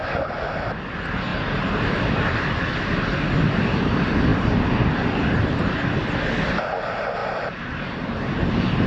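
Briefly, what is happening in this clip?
Boeing 737 jet airliner's engines at takeoff thrust during the takeoff roll and lift-off, a loud continuous rushing jet noise.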